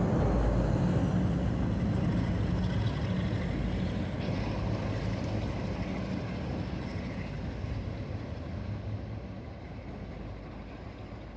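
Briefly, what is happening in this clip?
Railway carriages rolling past close by on the Flying Scotsman's departing train, their wheels clattering over the rail joints.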